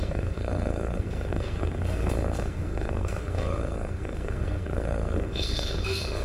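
A young kitten purring steadily while being stroked under the chin and on the neck, a low continuous rumble, with a brief higher rustling hiss about five and a half seconds in.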